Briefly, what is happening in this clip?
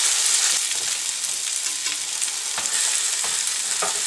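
Eggs frying in a hot pan.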